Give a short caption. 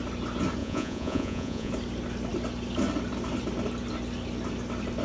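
Aquarium water trickling and dripping, with small drips and a steady low hum underneath.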